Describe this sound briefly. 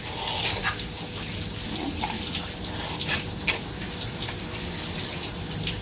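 Water running from a handheld shower sprayer onto a small dog's wet head and splashing down into a stainless steel grooming tub, a steady spray with frequent small splashes.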